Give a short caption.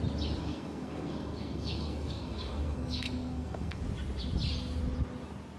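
Small birds chirping in short, repeated calls over a steady low rumble.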